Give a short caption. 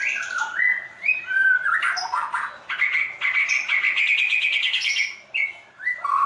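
White-rumped shama singing: a fast, varied run of whistled phrases with rising and falling notes, broken by two longer rasping, rattling stretches.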